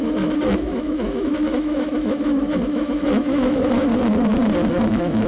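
Der Marebrechst, a homemade amplified noise instrument, putting out a loud, wavering buzzing drone with a rough, noisy edge, its pitch sagging a little near the end.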